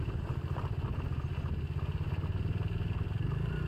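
Motor scooter riding along the road: a steady low engine and road noise that grows a little louder about three and a half seconds in.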